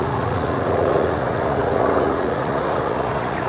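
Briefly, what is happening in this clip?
Outdoor ambience dominated by a steady low motor-like rumble that swells and eases slowly, with a few brief high chirps scattered through it.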